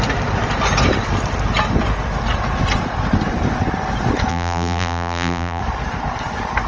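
Tractor engine running under load as it pulls a disc plough through dry, clumpy soil, with irregular knocks and clatter from the implement over a steady low rumble. It grows a little fainter as the tractor pulls away.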